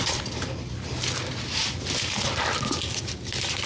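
Rustling and small knocks of objects being handled and moved about on a desk, a run of short scuffs and clicks.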